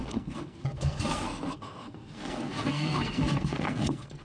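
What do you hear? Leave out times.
Cardboard box being handled close to the microphone: irregular scraping and rustling of the cardboard with knocks and clicks, opening with one sharp knock.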